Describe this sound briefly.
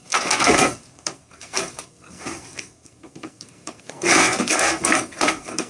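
Plastic circular track cat toy rattling and clattering as cats bat the mouse around inside its track, in irregular bursts with quiet gaps between.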